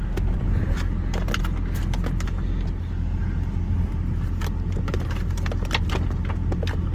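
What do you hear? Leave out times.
Pickup truck engine idling with a steady low hum. Over it come scattered sharp clicks and taps as an ostrich's beak pecks feed pellets from an open hand.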